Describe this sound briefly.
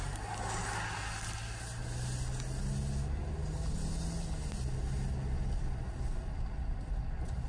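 Low rumble of a car's engine and road noise heard from inside the cabin as the car drives along.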